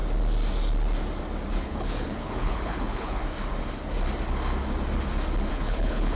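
Vehicle engine and road noise heard from inside the cabin while driving, a steady low drone with a couple of faint clicks.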